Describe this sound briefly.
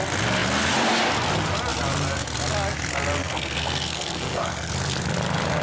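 Fuel funny car engines: supercharged nitromethane V8s. They idle steadily.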